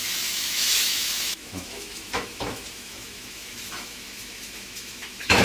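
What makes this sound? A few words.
cooking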